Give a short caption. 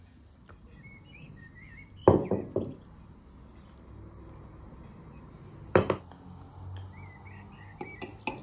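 Kitchen work at a wooden table with a glass mixing bowl: a few sharp knocks as containers are set down, liquid poured into the bowl of flour.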